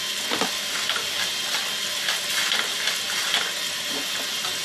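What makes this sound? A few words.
sewer camera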